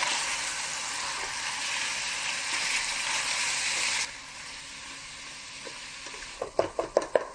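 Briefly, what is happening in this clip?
Ground beef sizzling as it browns in a stainless steel pot, stirred and broken up with a wooden spatula.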